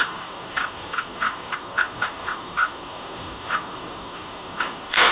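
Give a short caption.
Light clicks and ticks as the jaw screw of a flintlock's cock is tightened down to clamp the gun flint.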